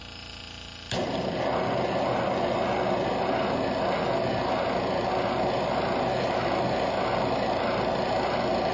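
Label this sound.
blowtorch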